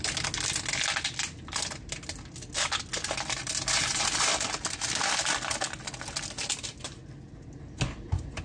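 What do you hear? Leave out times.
Foil wrappers of trading-card packs crinkling and tearing open, with cards being flipped through by hand, in irregular bursts with a few short lulls.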